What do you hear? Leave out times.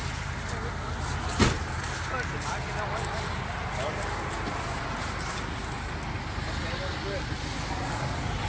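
An engine running steadily at a low pitch.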